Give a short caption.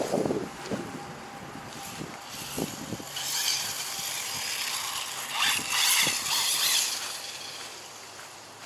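Arrma Senton RC car's electric motor and drivetrain whining in repeated bursts as it speeds back and forth, the pitch rising and falling with each run, with the tires hissing over grass.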